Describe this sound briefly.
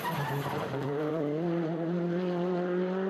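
Citroën C3 R5 rally car's 1.6-litre turbocharged four-cylinder engine running hard past at stage pace, its pitch rising and falling as it accelerates and changes gear. The sound breaks off and restarts several times.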